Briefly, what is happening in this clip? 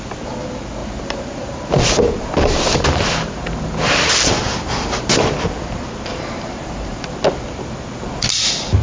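Close-up handling of a cardboard Nendoroid figure box and its clear plastic blister tray: taps, scrapes and clicks as the box flap is opened and the tray is slid out, with plastic crackling.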